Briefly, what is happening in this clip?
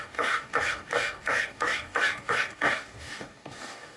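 Chef's knife cutting slices of peeled fresh ginger into thin strips on a wooden cutting board.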